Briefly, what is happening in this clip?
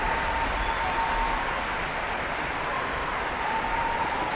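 Large concert audience applauding.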